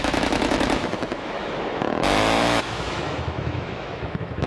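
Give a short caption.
Long bursts of rapid automatic gunfire, a fast stream of shots.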